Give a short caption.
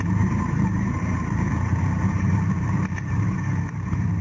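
ATV engine running steadily while riding a grassy trail.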